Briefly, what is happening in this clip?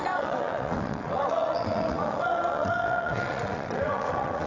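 Basketball bouncing on a hardwood gym floor during play, with voices of players and spectators echoing through the large gymnasium.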